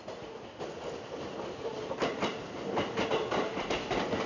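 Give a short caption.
Electric train arriving and braking: its VVVF inverter whine falls slowly and steadily in pitch as the train slows, over the clatter of wheels on the rails.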